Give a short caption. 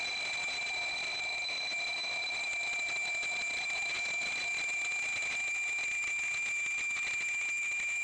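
Škoda-built 556.0 class 2-10-0 steam locomotive letting off steam.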